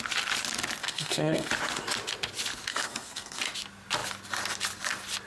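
Sheet of kami origami paper rustling and crackling as its flaps are folded down and creased flat by hand: a quick, uneven run of small crackles, with a brief lull about three and a half seconds in.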